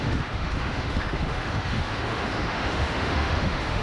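Whitewater rapids rushing and churning around a wildwater canoe, with wind buffeting the microphone as a steady low rumble.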